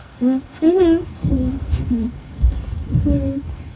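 A little girl softly humming a made-up tune in a string of short 'hmm' notes, some sliding up and down in pitch.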